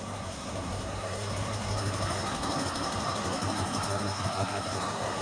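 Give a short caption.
An InterCity 125 HST diesel power car passing close by as the train arrives at the platform. Its engine runs with a steady drone, with a thin high whine over it.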